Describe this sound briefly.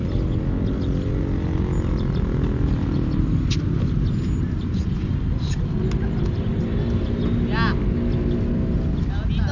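Outdoor ambience of a riverside park.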